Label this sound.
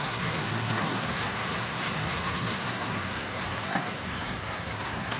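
background noise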